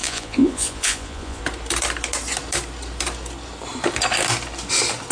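Irregular clicks, taps and short rustles from handling a hard drive circuit board in a clear plastic bag on a workbench. A faint low hum runs underneath and stops about four and a half seconds in.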